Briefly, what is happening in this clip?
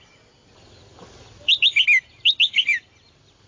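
Red-whiskered bulbul calling.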